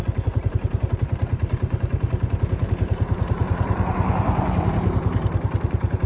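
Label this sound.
ATV engine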